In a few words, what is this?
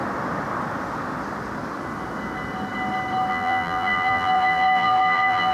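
level crossing bell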